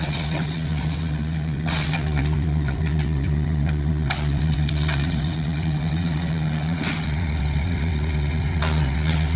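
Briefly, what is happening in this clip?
Kobelco mini excavator's diesel engine running steadily, dipping briefly now and then, with scattered knocks and clanks from the machine working.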